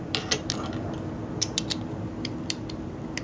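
Small metal clicks and taps, about nine in irregular groups, as a steel axle pin is worked by hand through the roller and body of a Harley-Davidson Sportster Ironhead roller lifter. A faint steady hum runs beneath.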